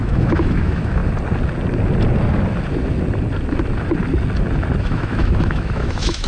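Wind buffeting the microphone while a mountain bike rides over a dirt trail, with steady rumbling, scattered knocks and rattles from the bike, and a few short squeaks.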